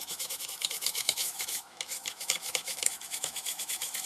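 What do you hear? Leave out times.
Toothbrush bristles scrubbing the circuit board of a ZOTAC GeForce GTX 1050 Ti graphics card in rapid back-and-forth strokes, with a few short pauses.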